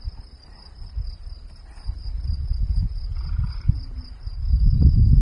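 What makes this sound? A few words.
wind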